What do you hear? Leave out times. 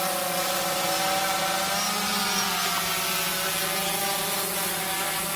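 Multirotor drone's motors and propellers whining steadily: a stack of tones that drifts slightly up and down in pitch, over a hiss.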